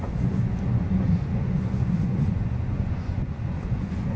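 Tesla Model 3 driving slowly along a rutted mud track, heard from inside the cabin: a steady low rumble of tyres and suspension over the rough ground, with a few faint knocks.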